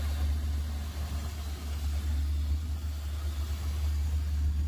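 Ford 460 big-block V8, fed by a Holley Sniper throttle-body EFI, idling steadily with a strong low drone.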